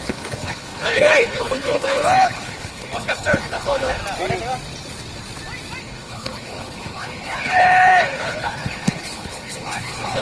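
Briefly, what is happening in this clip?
Shouts and calls from players and spectators during a soccer match, heard over open-air background noise.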